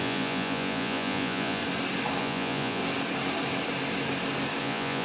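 A steady low hum with a broad hiss, unchanging throughout.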